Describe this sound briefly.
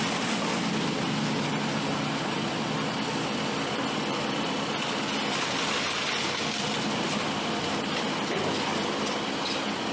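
A heavy machine's engine running steadily.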